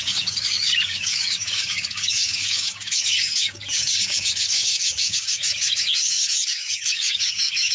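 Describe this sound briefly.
A flock of budgerigars chattering nonstop, a loud, dense mass of high chirps and warbles from many birds at once.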